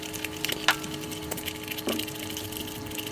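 Close-miked eating sounds: wet chewing and mouth clicks with squishing of saucy curry, a run of sharp crackles, the sharpest about half a second in.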